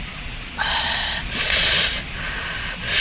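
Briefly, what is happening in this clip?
A person eating, breathing in and out sharply through the mouth in a few short hissing breaths.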